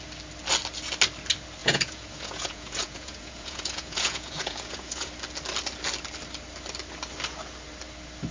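Foil trading-card pack wrapper crinkling faintly as it is torn open along its seam, a scatter of soft crackles with a few sharper ones a half to one and a half seconds in. Near the end the cards are slid out with a light click.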